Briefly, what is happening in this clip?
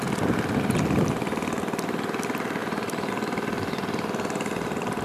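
An engine running steadily, a constant hum of several held tones at an even level.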